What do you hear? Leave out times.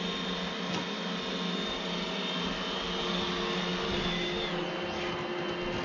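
iRobot Roomba j7 robot vacuum running: a steady whir of its motor and brushes.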